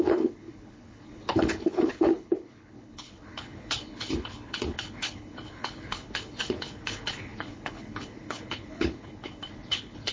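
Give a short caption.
A spatula scraping and clattering against a large stainless steel bowl while stirring whole wheat flour to break up its lumps. It goes in bouts of quick strokes with brief pauses between them.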